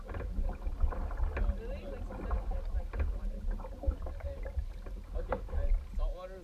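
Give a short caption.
Paddles of a two-person outrigger canoe stroking and splashing through the water, over a heavy low rumble on the hull-mounted microphone.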